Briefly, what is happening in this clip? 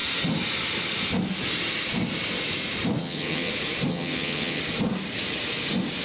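GWR Castle-class steam locomotive starting away slowly with its cylinder drain cocks open.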